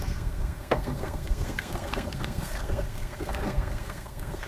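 Water slapping irregularly against the hull of a small boat over a steady low rumble of wind on the microphone.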